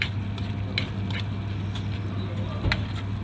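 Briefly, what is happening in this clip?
Beef-and-potato nikujaga simmering in a frying pan: sizzling.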